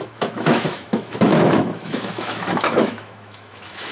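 Knocks and clatter of trash and clutter being handled and moved about, with a louder, longer noisy stretch about one and a half seconds in and a quieter spell near the end.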